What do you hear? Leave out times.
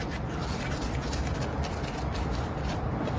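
Small detailing brush scrubbing a wet, sudsy alloy wheel, a soft steady rubbing.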